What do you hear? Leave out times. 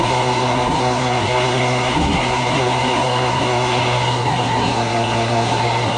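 Datsun Stanza doing a stationary burnout: the engine is held at high revs while the rear tyres spin and screech. The sound is steady, with its pitch sagging and recovering a couple of times.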